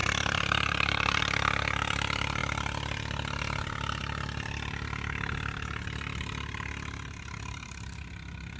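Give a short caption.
An engine running steadily and slowly growing fainter, as if moving off into the distance.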